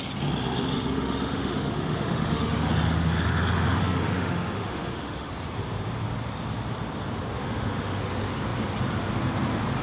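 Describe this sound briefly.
Straight-piped Scania R620 V8 engine pulling away and accelerating.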